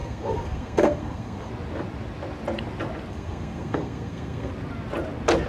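Scattered light clicks and taps, with a sharper knock near the end, as a plywood interior panel is handled and pressed into place against a VW bus's rear cargo door.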